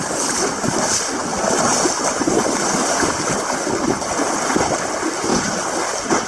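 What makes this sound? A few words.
river water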